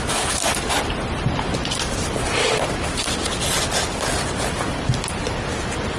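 Paper and card rustling, with short scrapes and soft clicks, as sticky-note pads and small cards are slid into the card slots of a leather ring planner. The handling is busiest in the first second and again around three seconds in.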